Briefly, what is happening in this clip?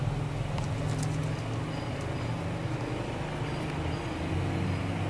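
A low, wavering engine-like hum throughout.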